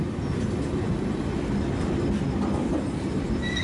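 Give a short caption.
Passenger coach of an Indian express train rolling on the rails, heard from the open doorway: a steady loud rumble of wheels on track.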